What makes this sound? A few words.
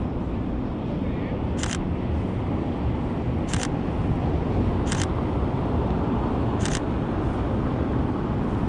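camera shutter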